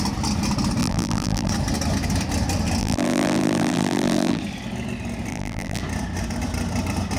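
Turbocharged pro mod drag car engine idling roughly, with a brief louder, higher note a little past the middle, then quieter as the car moves away.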